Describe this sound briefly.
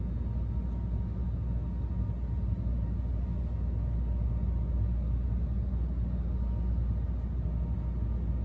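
Steady low hum of a standing CTA 5000-series rapid transit car's onboard equipment, with a faint steady whine above it, heard inside the car.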